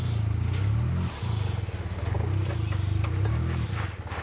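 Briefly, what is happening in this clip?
Modified Suzuki Jimny JA11's engine pulling at low revs as it crawls over rocks, its pitch rising and falling in repeated blips of throttle.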